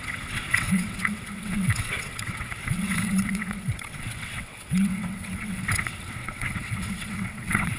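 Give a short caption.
Skis sliding through deep fresh powder snow.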